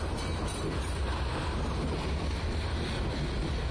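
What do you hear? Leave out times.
Loaded open-top hopper cars of a rock/aggregate freight train rolling past close by: a steady, loud rumble of steel wheels on rail, broken by irregular sharp clicks and clanks as wheels cross rail joints.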